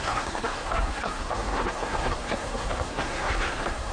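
Footsteps of a person walking over grassy earth, soft steps at about two to three a second.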